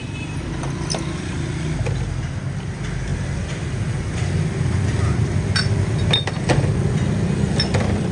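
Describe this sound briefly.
Steady street traffic rumble with scattered sharp clinks of glass soda bottles and steel mugs as soda is poured out at a stall.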